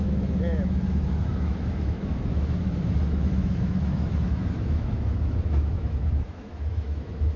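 Diesel railcar engines running with a steady low drone as a diesel multiple-unit train passes alongside at close range; the drone drops away briefly near the end as the last car clears.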